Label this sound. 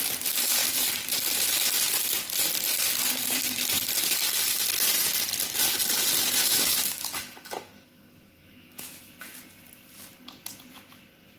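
plastic packaging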